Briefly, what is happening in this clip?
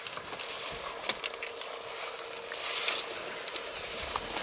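Rustling and crackling of dry grass and twigs as African elephants shift about in it.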